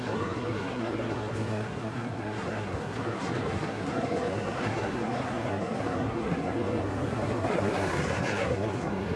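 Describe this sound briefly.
Double-stack intermodal well cars of a freight train rolling slowly past: a steady rumble of wheels on rail, with scattered clicks and clanks as the wheels cross joints.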